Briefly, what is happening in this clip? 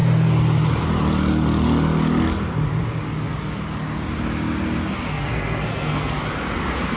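Cars passing on a suburban road.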